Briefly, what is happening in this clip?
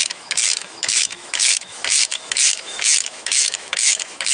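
Ratchet wrench with a 17 mm socket swung back and forth in quick short strokes.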